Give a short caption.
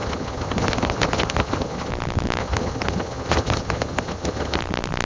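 Steady static hiss with frequent irregular crackles and pops and a faint low hum, the noise bed of a transfer of silent 8mm film.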